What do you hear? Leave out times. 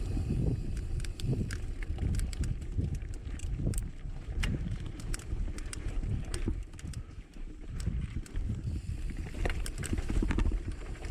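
Mountain bike riding over a rough dirt singletrack, with the wind buffeting the microphone.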